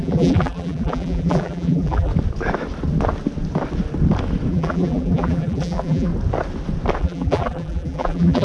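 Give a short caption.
Hiker's footsteps on a dirt trail covered in dry leaves, crunching at a steady walking pace, with low wind rumble on the microphone underneath.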